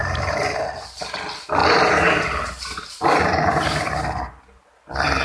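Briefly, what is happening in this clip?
Golden retriever play-growling while tugging on a rope toy.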